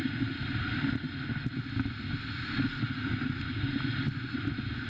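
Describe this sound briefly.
Dog sled runners sliding over a packed snow trail, a steady loud rumble and hiss carried up through the sled frame, with some wind on the microphone.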